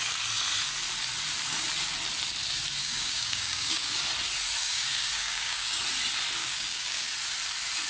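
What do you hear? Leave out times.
Eggplant and potato pieces sizzling steadily as they fry in hot mustard and regular oil in a metal pot, with faint scrapes of the vegetables being stirred through the spices.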